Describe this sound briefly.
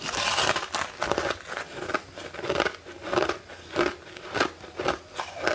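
Crushed ice being bitten and chewed close to the microphone.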